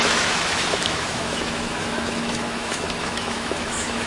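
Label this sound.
wind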